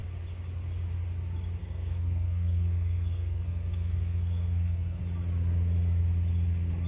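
A steady low motor hum, a little louder from about one and a half seconds in, with faint high-pitched chirps repeating every second or so.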